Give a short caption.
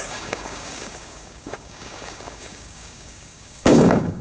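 The thick fuse of an FP3 firecracker hisses and throws sparks.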